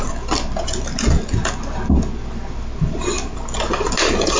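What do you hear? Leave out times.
Clear plastic packaging being handled and crinkled, making scattered clicks and crackles.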